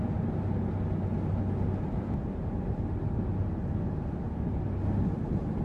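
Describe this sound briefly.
Diesel engine of a 1948 single-screw harbour tug running steadily, heard from on deck, with wind on the microphone.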